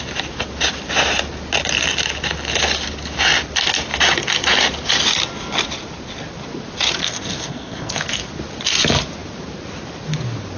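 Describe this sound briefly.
Small scissors snipping through fabric and paper in short, irregular cuts, mixed with paper rustling as the pieces are handled. One sharper knock comes late on.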